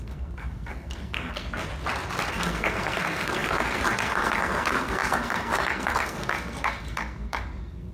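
Audience applauding. The clapping starts scattered, swells to a dense patch in the middle, then dies away near the end.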